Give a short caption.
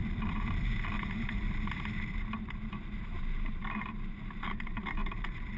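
Steady rush of airflow buffeting the microphone of a camera mounted on a hang glider in flight.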